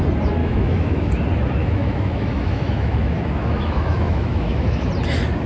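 Steady low rumble of distant city traffic, with no distinct events.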